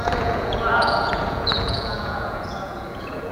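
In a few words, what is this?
voices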